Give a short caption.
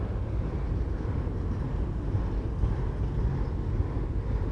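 BNSF autorack freight cars rolling past close by: a steady low rumble of the train in motion.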